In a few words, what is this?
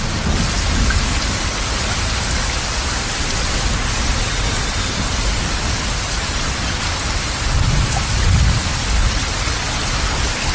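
thunderstorm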